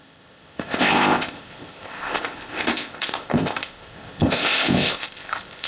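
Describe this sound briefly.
Slime-filled balloons being snipped open with scissors, their slime and sequins spilling and squelching into glass bowls in a run of uneven crackles and rustles.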